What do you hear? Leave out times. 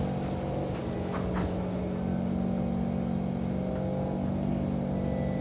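Kawasaki C151 electric train pulling away, heard from inside the carriage: a steady hum and whine from the traction motors as it gathers speed.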